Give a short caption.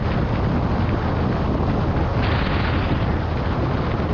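Heavy wind noise on the microphone of a camera on a moving motorcycle, over the low, steady running of the bike's engine.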